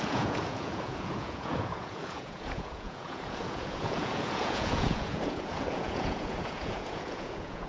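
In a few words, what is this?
sea waves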